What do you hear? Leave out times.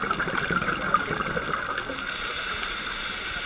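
Underwater ambience picked up by a GoPro in its waterproof housing.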